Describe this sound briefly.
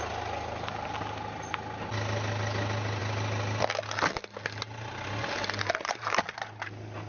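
A car engine running at idle while the car's tyre rolls over and crushes plastic toys and other objects, giving several clusters of sharp cracks and snaps. The engine sound changes abruptly in level a few times between short takes.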